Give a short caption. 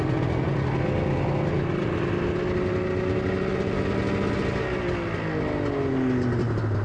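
Snowmobile two-stroke engine running under way on a trail ride.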